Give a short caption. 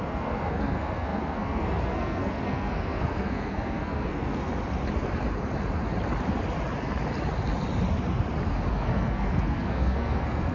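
Busy city street traffic: a steady rumble of passing cars and buses.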